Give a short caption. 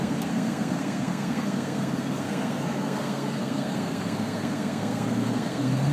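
Engine and road noise heard from inside a moving car at highway speed, steady with a low engine hum.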